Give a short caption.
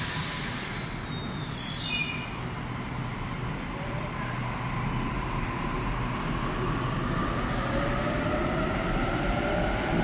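Sydney Trains Waratah double-deck electric train departing a platform.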